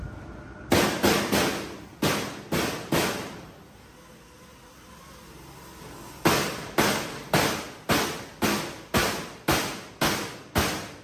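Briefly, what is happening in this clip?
Hammer blows on metal: a short run of strikes, a pause.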